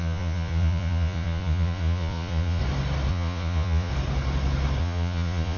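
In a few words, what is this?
diesel locomotive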